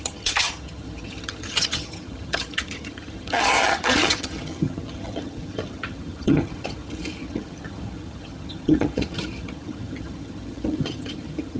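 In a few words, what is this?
frying pan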